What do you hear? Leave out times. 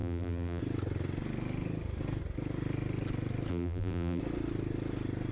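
Crossfire 250 dirt bike engine running under way on a rough, rocky trail.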